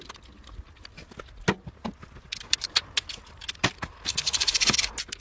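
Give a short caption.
Irregular metal clinks, knocks and scrapes of tools and engine parts being handled during an engine teardown, over a low steady background noise.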